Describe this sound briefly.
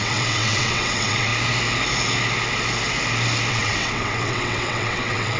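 Automotive paint spray gun hissing with compressed air as it sprays the car body, over a steady low hum.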